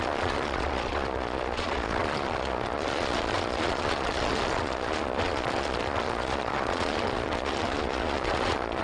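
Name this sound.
wind noise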